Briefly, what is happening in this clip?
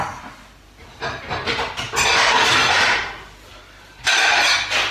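Kitchen handling sounds: a string of sharp knocks and clatters of dishes and utensils.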